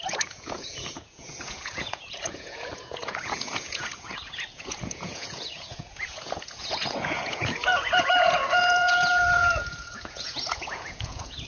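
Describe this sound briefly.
Young ducks and geese splashing and dabbling in a shallow tarp-lined pool, with small splashes and water sloshing throughout.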